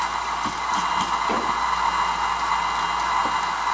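Chinchilla nibbling a leafy twig held in its front paws: a few faint crunching clicks, about a second in, over a steady hiss.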